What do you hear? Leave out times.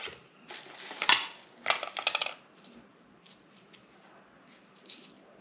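Metal camping pots, pan and utensils being handled, with irregular clinks, knocks and scrapes.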